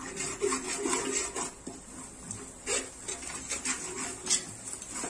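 A spoon scraping and knocking against the sides and bottom of a metal cooking pot as a thick masala is stirred, in short irregular strokes.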